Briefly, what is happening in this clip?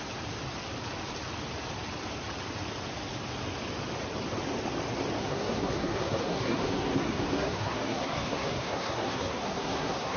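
Fast, shallow mountain creek rushing over rocks: a steady wash of running water.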